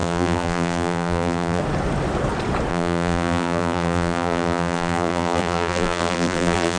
Sc Puerto Gandia Autoriza, Valencia, España - Noche junto al puerto de Gandía zona de Pescadores
Noche en el puerto de Gandía, en una zona donde se suelen poner pescadores, esta noche había unos señores pescando. Donde se ponen los pescadores es una zona rocosa y aunque al ser puerto el movimiento del agua es tranquilo, los pequeños movimientos de agua que chocan en la zona rocosa hace sonar esos gorgoritos de agua y los pequeños choques de olas. Está cerca del paseo marítimo y al ser una zona turística, se puede escuchar un poco de fondo el sonido de la vida del paseo.